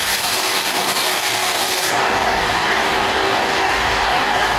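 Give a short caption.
Bench belt-and-disc sander running with a steady motor hum while a solid brass plate is ground against the abrasive belt to deburr it and give it a brushed finish.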